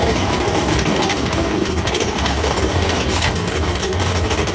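Mine-train roller coaster (Big Thunder Mountain Railroad) running along its track: a loud, steady rumble.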